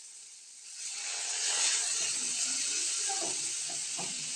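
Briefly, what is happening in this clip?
Onion and tomato base in a hot nonstick frying pan sizzling.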